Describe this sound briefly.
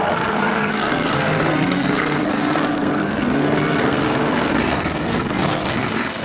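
Engines of several autocross racing cars running hard together on a dirt track: a continuous engine drone whose pitch shifts up and down as the cars accelerate and lift.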